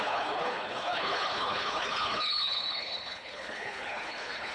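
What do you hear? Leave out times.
Basketball being dribbled on a gym floor under crowd chatter.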